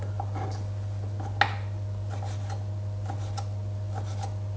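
A kitchen knife dicing ham on a wooden cutting board: light, even taps of the blade on the board, about three a second, with one sharper knock about one and a half seconds in, over a steady low hum.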